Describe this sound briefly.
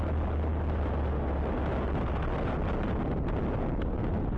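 Wind and road noise inside a moving pickup truck's cab with the sunroof open, the air rushing over the roof rack.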